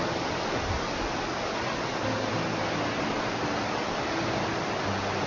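Waterfall and the shallow rocky stream below it rushing steadily, an even wash of water noise.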